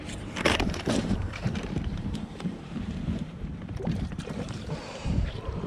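Wind rumbling on the microphone, with scattered knocks and rustling as gear is handled on a fishing boat and the landing net is picked up.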